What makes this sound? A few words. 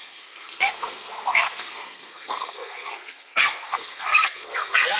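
dog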